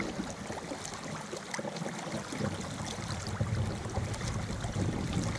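River current rushing and lapping around a kayak, growing louder through the second half, with scattered small clicks and splashes.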